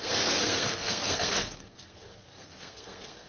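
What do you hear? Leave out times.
Close-miked eating sounds: chewing a mouthful of puri with ghugni, and fried puri being torn by hand and dipped.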